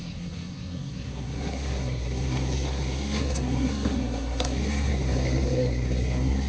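Willys jeep engine working under load as the jeep crawls up a rocky ledge, getting louder from about one and a half seconds in as it comes close and easing off near the end. A couple of sharp knocks about halfway through.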